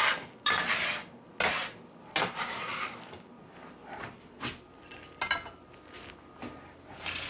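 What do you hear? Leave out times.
Kitchenware clattering and scraping.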